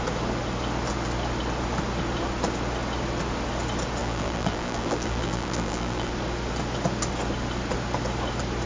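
Room tone: a steady low hum and hiss with faint, scattered light clicks at irregular intervals.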